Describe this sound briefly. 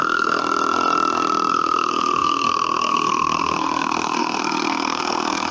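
A small engine running at high revs, its whine sagging slowly in pitch as if under load.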